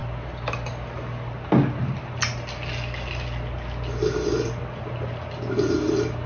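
Two gulps of ice water swallowed from a glass, each lasting about half a second. They follow a sharp knock about one and a half seconds in, the loudest sound, likely a fork set down in a glass bowl.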